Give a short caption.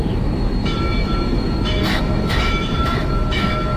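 Rio Grande Southern No. 20, an 1899 4-6-0 steam locomotive, running, heard from its cab: a steady rumble with regular clicks.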